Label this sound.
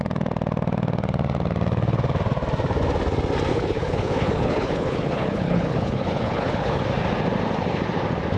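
helicopter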